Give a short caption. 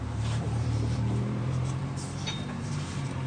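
Pencil scratching and rubbing on wood as it traces around a paper template, in many small strokes.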